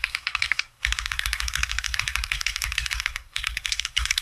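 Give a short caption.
Fast, continuous typing on a Sierra S prototype 60% custom mechanical keyboard with lubed, broken-in MMD Cream switches, GMK Lux keycaps, a half FR4 plate on a 30A O-ring mount, and lubed screw-in stabilizers. The keystrokes come in dense runs broken by a few short pauses.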